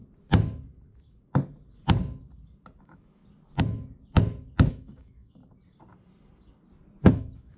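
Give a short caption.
Repeated sharp hammer blows knocking a steel shaft out through the body of a sewing machine, about seventeen strikes at an irregular pace, often in quick pairs or threes with pauses between.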